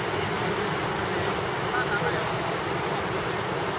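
Steady background noise with no distinct event.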